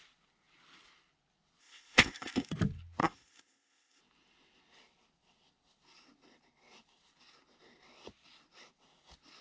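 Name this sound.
axe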